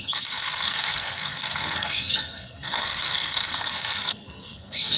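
Steel chassis rail scraping and grinding against brick paving as it is shifted by hand to line it up, in two long rasping stretches and a short one near the end.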